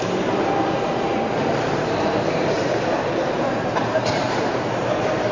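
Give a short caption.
Table tennis rallies: the celluloid ball clicking sharply off bats and table, over a steady murmur of crowd voices.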